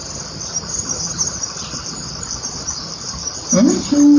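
Insects chirping steadily in a high, continuous chorus, with a short voiced sound from a woman near the end.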